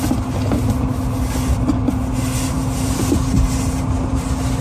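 A few faint knocks and clicks of plastic being handled as a cup holder ring is pushed and worked into a plastic console tray, over a steady low hum.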